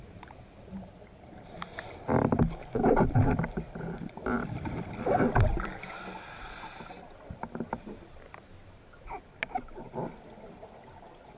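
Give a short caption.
A scuba diver breathing through a regulator underwater.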